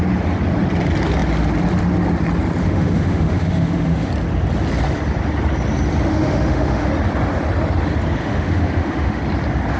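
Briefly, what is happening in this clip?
Steady road and engine noise of a car travelling on a freeway, heard from inside the car, with a low engine hum that shifts in pitch.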